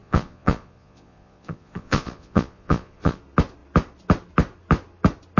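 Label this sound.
hammer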